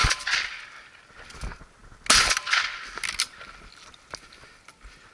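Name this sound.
shotgun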